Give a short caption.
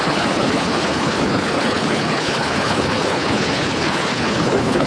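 Steady, loud rush of a violent F5 tornado's winds close by, with wind buffeting the microphone.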